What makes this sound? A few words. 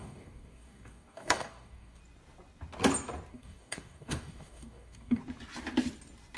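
puppy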